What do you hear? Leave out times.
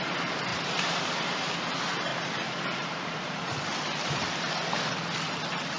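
Steady rushing noise of wind and choppy water on an old hand-held Video 8 camcorder's built-in microphone, with gusty low buffeting and a faint steady low hum underneath.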